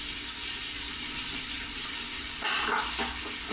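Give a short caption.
Whole potatoes being put one by one into a pot of water.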